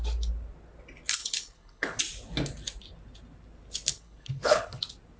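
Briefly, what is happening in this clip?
Paper pattern sheets rustling and crinkling in short, irregular strokes as hands smooth and tape them together.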